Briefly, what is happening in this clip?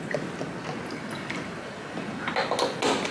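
A cardboard milk carton and an ice-filled glass handled on a stone countertop: a few sharp knocks and rustles.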